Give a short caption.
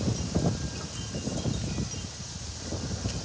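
Gusty wind buffeting the microphone, with metal wind chimes ringing now and then in short high tones.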